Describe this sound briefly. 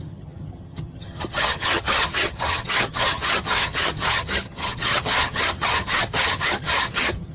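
Handsaw cutting through a slab of very hard mangosteen wood.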